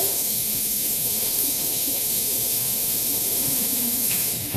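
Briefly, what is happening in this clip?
Kitchen tap running steadily into a sink.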